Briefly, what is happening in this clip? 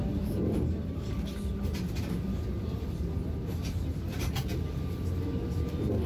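Cabin noise of a moving ZiU-682G trolleybus.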